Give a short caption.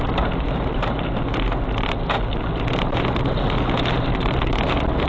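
4x4 Land Cruiser driving along a rough forest track: steady, loud engine and road noise with frequent short knocks and rattles.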